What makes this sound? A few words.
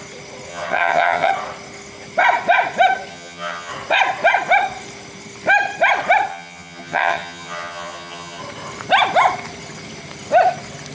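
dog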